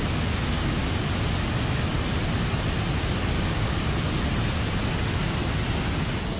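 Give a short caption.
Steady, loud rush of the São Romão waterfall's heavy volume of water, heard close up at the foot of the falls.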